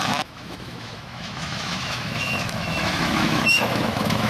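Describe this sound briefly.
Rally car engine at full throttle on a gravel stage, its pitch rising and falling through gear changes with a hiss of gravel and tyres.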